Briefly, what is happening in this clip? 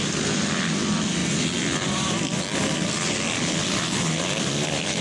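Several motocross bikes racing at once, their engines buzzing at high revs, with pitches rising and falling as the riders throttle on and off.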